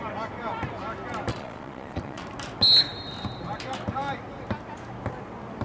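A single short, shrill referee's whistle blast a little over two and a half seconds in, over distant voices from the field and sideline.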